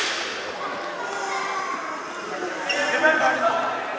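A sharp smack of a futsal ball struck hard, ringing out in the echo of a large sports hall and dying away within about half a second, followed by players' shouts.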